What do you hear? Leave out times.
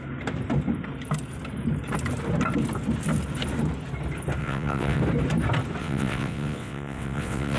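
A Maruti Suzuki Eeco van driving slowly over a rocky dirt track, heard from inside the cabin: a low, steady engine note with many jingling rattles and sharp knocks as the body jolts over the rocks.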